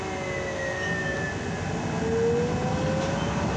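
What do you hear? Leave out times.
Inside a MAN Lion's City G articulated CNG bus under way: the MAN E2876 gas engine running with road rumble, and a whine that climbs in pitch and drops back suddenly several times as the ZF Ecolife six-speed automatic gearbox changes up.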